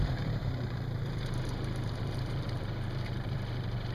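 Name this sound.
outboard motor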